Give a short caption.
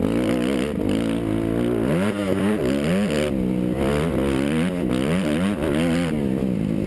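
2008 Kawasaki KX250F's single-cylinder four-stroke engine under hard riding, revving up and falling back again and again, heard from a helmet-top camera.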